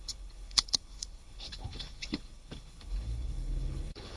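Car engine and road rumble heard inside the cabin through a dashcam's microphone, with scattered short clicks and knocks. The rumble swells just before an abrupt cut at about four seconds, after which a steadier hiss takes over.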